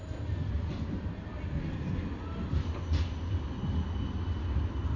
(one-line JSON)
{"title": "amsterdam, leidsestraat, tram electricity wires", "date": "2010-07-06 17:20:00", "description": "the swinging tram electrity wires, trams passing by - tourists biking on rented bicycles\ninternational city scapes - social ambiences and topographic field recordings", "latitude": "52.37", "longitude": "4.89", "altitude": "-1", "timezone": "Europe/Amsterdam"}